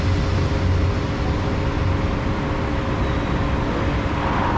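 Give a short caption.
Steady city din from an elevated metro station: a low traffic rumble under a constant machinery hum.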